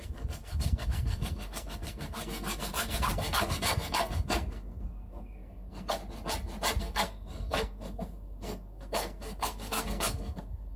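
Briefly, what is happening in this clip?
Hacksaw cutting through a 110 mm PVC waste pipe by hand, in quick back-and-forth strokes.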